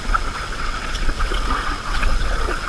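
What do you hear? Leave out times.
Kayak paddle strokes dipping and splashing in the water, with a steady low rumble underneath.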